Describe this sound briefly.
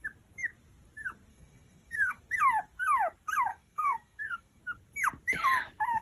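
Maltese puppy whimpering at night.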